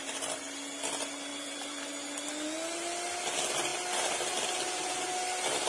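SilverCrest electric hand mixer running, its wire beaters whisking egg whites to a foam in a stainless steel bowl. A steady motor whine whose pitch steps up about two and a half seconds in.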